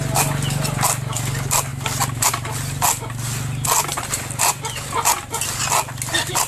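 Large knife blade chopping through the ends of dried oil-palm frond slats on a rolled blind: a run of sharp, irregular snaps about two a second, trimming the slat ends flush as the finishing step.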